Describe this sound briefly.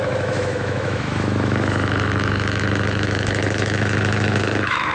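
Scania V8 diesel truck on open exhaust pipes pulling with a steady low drone.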